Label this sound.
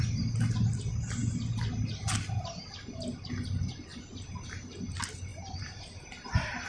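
bird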